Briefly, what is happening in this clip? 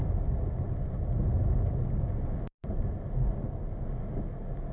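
In-cabin road noise of a 2020 Toyota Corolla driving on wet, slushy pavement, heard through a dashcam's built-in microphone: a steady low rumble of tyres and engine with a watery hiss from the wet road.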